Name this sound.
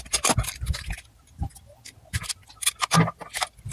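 clicks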